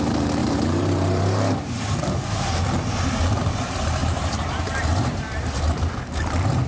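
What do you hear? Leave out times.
Fox-body Ford Mustang drag car's engine running loud and steady at the starting line.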